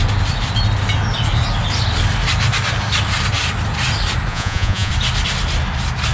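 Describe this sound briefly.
Paper towel wiping and rubbing a wet steel motorcycle exhaust heat shield dry: an even, scratchy rubbing.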